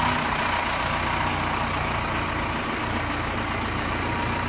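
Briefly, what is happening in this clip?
Backhoe loader's diesel engine running steadily while it carries a load in its front bucket.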